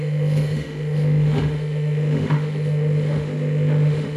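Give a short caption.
Front-loading washing machine running with a wet bath mat in the drum: a steady motor hum with scattered knocks from the load turning.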